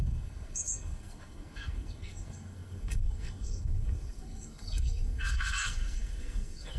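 Birds chirping and calling in the background over a low, uneven rumble, with a few sharp metal clicks from hand tools at the caravan's wheel hub as the cover cap is worked off.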